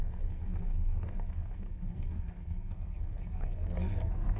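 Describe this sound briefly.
Naturally aspirated Subaru boxer engine heard from inside the cabin, revving up and down repeatedly as the car is driven hard through a snow autocross course, with a steady low rumble underneath.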